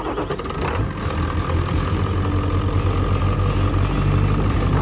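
Ford 7.3 PowerStroke turbo-diesel V8 firing up after sitting, uneven at first and settling into a steady diesel idle about a second in.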